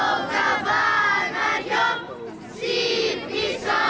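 Children's choir singing, with a short break in the singing a little past halfway.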